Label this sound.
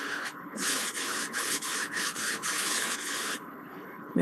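paintbrush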